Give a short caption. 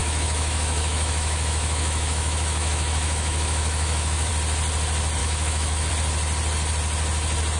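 Sawmill engine idling with a steady, deep, even drone, no cut under way.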